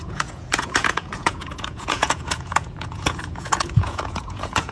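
Plastic parts of a toy McQueen car clicking and knocking against each other as the body and chassis are handled and pressed together: a run of irregular sharp clicks and taps.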